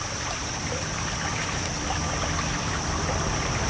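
Small creek's water flowing and trickling, a steady rush, with a steady high-pitched hiss above it.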